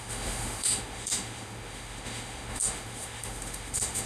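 Four or five sharp, separate clicks, the loudest about half a second in, over a low steady hum.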